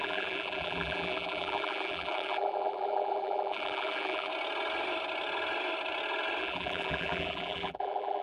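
HengLong RC KV tank model driving on a workbench: its drive motors, metal gearboxes and tracks run with a steady whirring, scraping sound. The sound changes for about a second around two and a half seconds in and cuts off shortly before the end. The running is very smooth.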